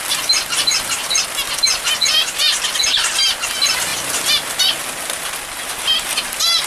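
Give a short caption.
A flock of zebra finches calling: a busy stream of short, high calls.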